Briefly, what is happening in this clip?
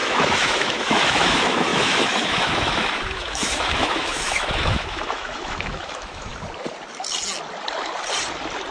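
Fast river current rushing and splashing at the water's edge, with uneven wind rumble on the microphone.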